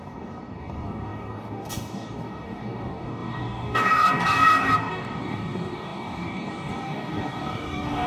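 NJ Transit Hudson-Bergen Light Rail car, a Kinki Sharyo light rail vehicle, approaching on street track with a rising rumble. About three and a half seconds in it sounds its horn once, a loud blast of a little over a second. After that, a faint motor whine falls in pitch as it slows.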